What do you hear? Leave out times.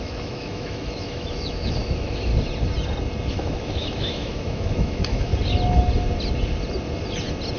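Bush waterhole ambience.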